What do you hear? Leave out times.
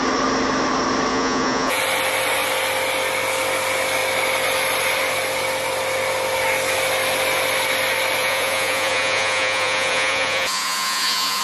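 Pressure washer running steadily, with the hiss of a foam cannon spraying. Its steady tones change abruptly a few times.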